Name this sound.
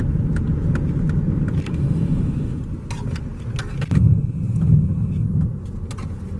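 car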